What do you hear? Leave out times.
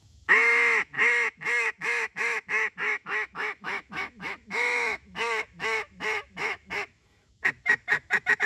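Nose Dive double reed duck call in Delrin blown by hand, giving a run of duck quacks. The notes come in four runs with short pauses between them.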